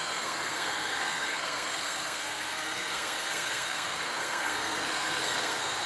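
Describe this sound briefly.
Hand-held hot air gun blowing steadily, drying the paint on a mixed-media canvas: an even rush of air with a faint high whine.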